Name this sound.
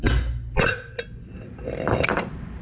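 hammer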